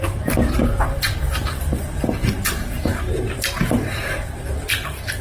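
Close-up eating sounds of someone chewing rice with raw leaves: a string of sharp, irregular mouth smacks and clicks over a low steady hum.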